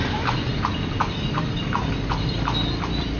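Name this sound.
horse hooves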